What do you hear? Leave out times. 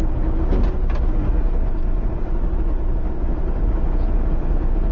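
John Deere 60D mini excavator's diesel engine running steadily under working load, with scattered sharp knocks and clanks.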